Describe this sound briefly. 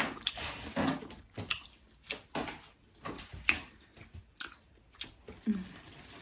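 A person chewing a mouthful of lo mein noodles close to the microphone, with irregular wet mouth clicks throughout.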